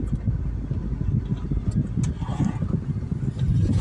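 Car cabin rumble from the engine and tyres while driving. An oncoming lorry passes close by near the end, in a swelling whoosh.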